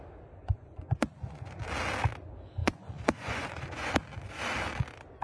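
Fireworks display: aerial shells and rising comets going off in quick succession, a string of sharp bangs several a second with repeated short stretches of hissing between them.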